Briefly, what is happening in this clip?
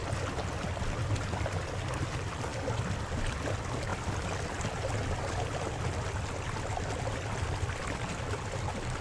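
Steady rushing of a stream of running water.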